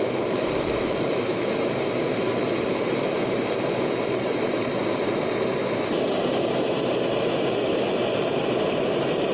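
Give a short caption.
Steady rushing noise with a few faint hums underneath.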